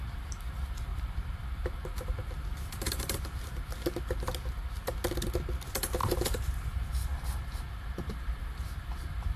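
Typing on a computer keyboard: a run of irregular key clicks.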